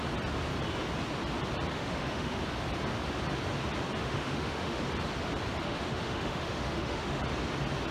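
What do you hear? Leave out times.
Steady rushing of fast-flowing mountain stream water, an even noise with no let-up.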